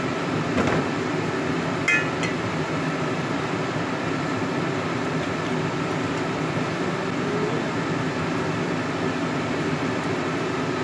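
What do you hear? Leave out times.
A spatula and spoon knocking and clinking against a pan while pork adobo is stirred.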